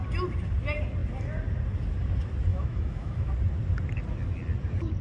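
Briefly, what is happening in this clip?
Distant, unintelligible voices over a steady low rumble.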